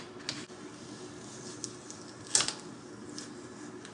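Fingertips picking and peeling stencil vinyl off a painted wooden plaque: a few faint, short scratches and crinkles, the loudest about two and a half seconds in.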